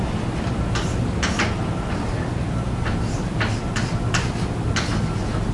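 Chalk writing on a chalkboard: a faint series of irregular taps and short strokes as symbols are written.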